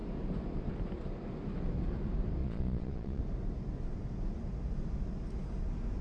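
Steady deep rumble and rush inside the cabin of an Airbus A380 rolling along the runway after touchdown: its Engine Alliance GP7200 engines and the airflow over the airframe, swelling slightly about two seconds in.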